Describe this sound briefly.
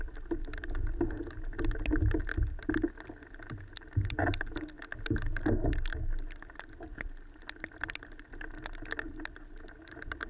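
Choppy water slapping and splashing against the hull of a fishing kayak, in irregular surges with scattered sharp ticks.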